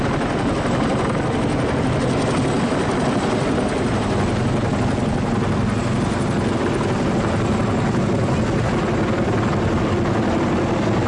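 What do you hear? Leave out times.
Helicopter rotor and engine noise, loud and steady.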